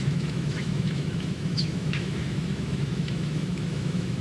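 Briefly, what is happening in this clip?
Steady low background hum of a meeting room, with scattered faint clicks and ticks.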